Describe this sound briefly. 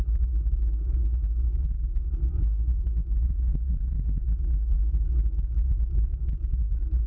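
Steady loud low rumble of riding noise picked up by a camera mounted on a road bike's handlebars while climbing on asphalt: wind on the microphone and road vibration.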